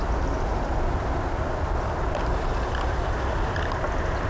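Steady, distant rumble of an Airbus A340's four jet engines at takeoff climb power as the airliner climbs away, with a few faint clicks.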